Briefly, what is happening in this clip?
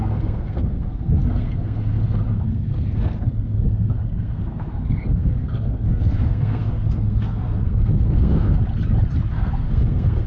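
Boat engine idling with a low steady hum, with wind buffeting the microphone and water splashing at the hull.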